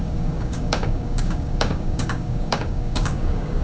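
Computer keys clicking: about eight separate, quiet, sharp clicks spaced irregularly, over a faint steady hum.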